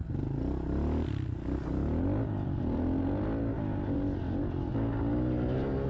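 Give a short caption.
Pit bike engine being ridden, revving up and easing off again and again as the throttle is worked, the pitch climbing and falling several times.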